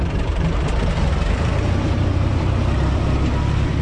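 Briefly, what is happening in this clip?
UTB Universal 445 DT tractor's four-cylinder diesel engine running steadily as the tractor drives, heard loud from inside its cab.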